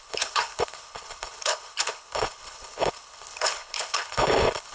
Sound effects > Objects / House appliances
OBJOffc-Blue Snowball Microphone, CU Stapler, On Paper, No Staple Nicholas Judy TDC
A stapler stapling on paper with no staple.